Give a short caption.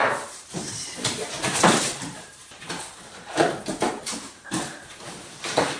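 Cardboard box being unpacked by hand.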